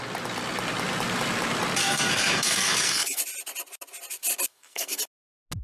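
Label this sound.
whoosh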